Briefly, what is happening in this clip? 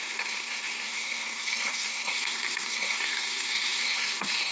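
Chicken pieces browning in shallow oil in a stainless steel pot, a steady sizzle. A few sharp clicks of metal tongs against the pot come as the pieces are turned.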